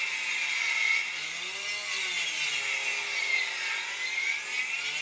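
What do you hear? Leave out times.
Combination woodworking machine cutting a wooden board on its jointer and table saw, with a high cutting noise over the motor's hum. The hum drops in pitch each time a cut loads the motor and rises again as it frees up.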